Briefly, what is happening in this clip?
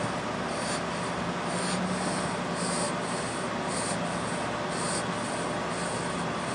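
Plastic shaker bottle of dry barbecue rub being shaken over meat.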